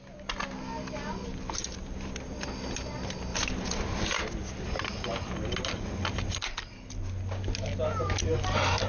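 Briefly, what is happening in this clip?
Rifle fired single shot after single shot at long-range steel targets.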